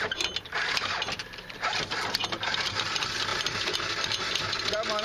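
Anchor chain running out through a sailboat's electric anchor windlass: a steady metallic clatter of links over the gypsy and down the hawse, as the anchor is let go into about 13 metres of water.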